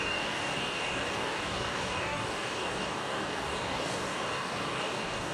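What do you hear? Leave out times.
Boeing 737-900ER's CFM56-7B turbofan engines at takeoff thrust as the airliner lifts off and climbs away: a steady rushing jet noise with a thin, high, steady whine.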